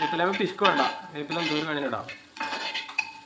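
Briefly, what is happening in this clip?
Metal spatula stirring and scraping frying onions and coconut pieces around a wide metal pan. The scrapes squeal and glide in pitch, with sharp clinks of metal on metal and a light sizzle underneath.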